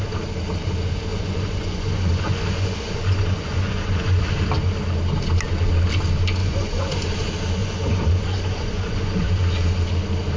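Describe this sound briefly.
Volvo Penta D4-225 diesel inboard running steadily while the boat trolls, a low, even drone with a steady higher hum above it and the rush of water and wind over the top.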